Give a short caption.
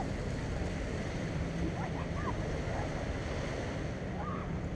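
Small waves washing onto a sandy beach: a steady wash of surf at an even level.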